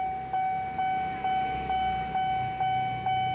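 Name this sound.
crossing bell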